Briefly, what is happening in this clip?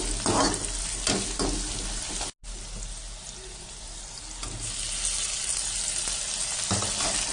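Onions, chillies and spices frying in oil in a metal kadai, with a perforated metal skimmer scraping and clicking against the pan as it stirs.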